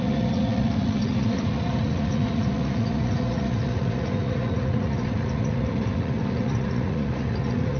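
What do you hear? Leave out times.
Tractor diesel engine running steadily at constant speed, heard from the driver's seat as a loud, even drone with no change in pitch.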